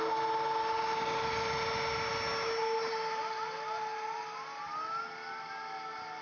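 Home-built CNC router running: its rotary-tool spindle whines at a steady pitch while the ball-tipped bit engraves grooves in wood, and the axis stepper motors whine in rising and falling pitch glides as the head changes speed and direction. The sound fades somewhat in the second half.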